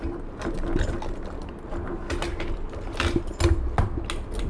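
Irregular clicks, clinks and knocks of small hard objects being handled and rummaged through, with a few sharper knocks near the end.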